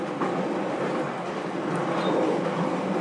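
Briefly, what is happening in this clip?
JR Kyushu 813 series electric train running, heard inside the motor car KuMoHa 813-204: a steady rumble of wheels on rail.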